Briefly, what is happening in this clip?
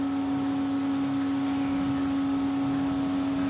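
Drum coffee roaster running with a steady motor and fan hum while the cooling tray's stirring arm turns through freshly roasted beans.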